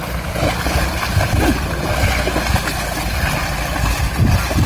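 Water sloshing and splashing as water buffalo wade through shallow river water, over a low wind rumble on the microphone that gusts loudest near the end.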